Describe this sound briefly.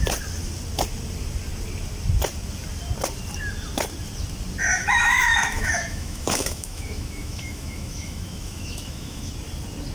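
Two spotted doves fighting on bare ground, striking with their wings.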